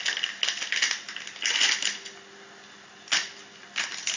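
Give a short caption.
Foil blind-pack wrapper crinkling and tearing as it is pulled open by hand.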